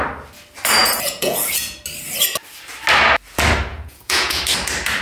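Kitchen things being put down and slid across a countertop: a run of separate knocks and clatters, some with a short clink.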